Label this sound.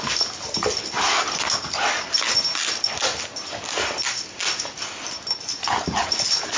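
dog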